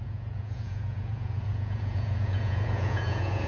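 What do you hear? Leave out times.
BNSF GE ES44DC diesel-electric locomotives, led by a GEVO V12 engine, pulling a fast intermodal freight train.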